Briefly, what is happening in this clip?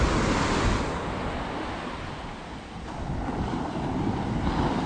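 Small surf breaking and washing up a sandy beach, driven by a stiff wind, with wind buffeting the microphone.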